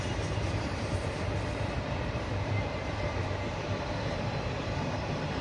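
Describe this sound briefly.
Freight train's multi-tone horn sounds four blasts.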